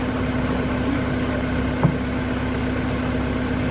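Engine of a truck-mounted aerial lift idling steadily with a constant hum, and a single sharp knock about halfway through.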